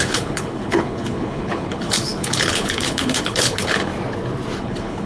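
A run of light clicks and taps from kitchen items being handled: a few near the start, then a quick cluster in the middle.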